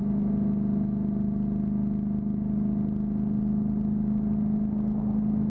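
Honda CTX700's parallel-twin engine running at a steady cruise, holding one even pitch, with low wind rush over the microphone.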